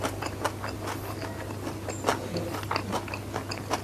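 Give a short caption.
Close-miked biting, crunching and chewing of a hand-eaten meal of raw vegetables and fried food: a steady run of wet crunches and mouth clicks, with a few louder bites.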